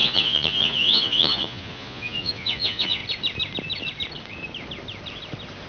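Small birds chirping and twittering in quick, dense runs of high notes, in two stretches with a short break about one and a half seconds in.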